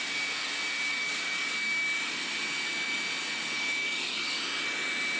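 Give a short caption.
Dreametech D10 Plus robot vacuum running as it cleans a hard floor.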